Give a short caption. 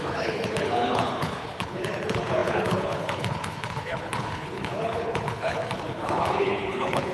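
Small juggling balls being tossed, caught and dropped onto a sports-hall floor, heard as many short knocks and bounces.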